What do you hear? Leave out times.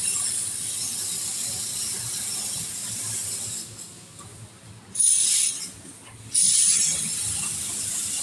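Stick (arc) welding on an iron folding door, tacking on a steel padlock hasp: a steady crackling sizzle of the arc with a thin high whine.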